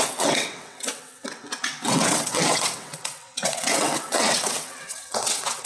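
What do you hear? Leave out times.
A long cardboard box being opened and its packing handled: irregular rustling, scraping and knocking as the brush cutter shaft is unpacked.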